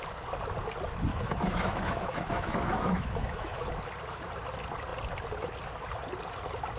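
River water rushing and trickling through a metal sluice box over a Dream Mat, with sand and gravel washing down it; a louder, crackly spell comes about one and a half to three and a half seconds in.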